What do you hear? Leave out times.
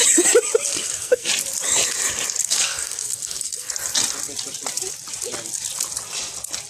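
Short, indistinct snatches of voices over a steady hiss, with scattered faint clicks and scuffs.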